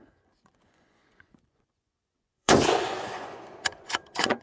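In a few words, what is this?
rifle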